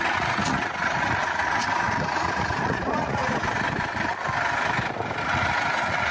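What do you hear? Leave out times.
New Holland TS6.120 tractor's turbocharged diesel engine running steadily.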